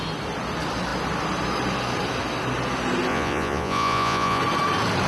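Street traffic noise: a steady rumble of passing vehicles. About three and a half seconds in it grows louder, with a held high tone lasting about a second.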